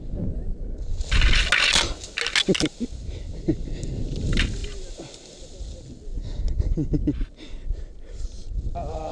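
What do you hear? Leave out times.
Wind rumbling over a body-worn camera's microphone as a rope jumper swings on the rope.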